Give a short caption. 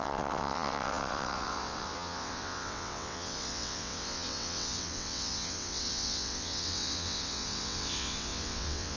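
Street traffic ambience at a city intersection: a steady low rumble.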